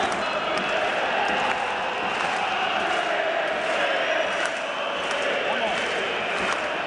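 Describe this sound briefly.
Stadium football crowd: a dense mass of supporters' voices chanting and singing without a break.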